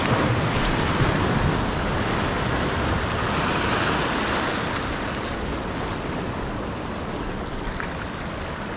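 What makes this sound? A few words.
ocean surf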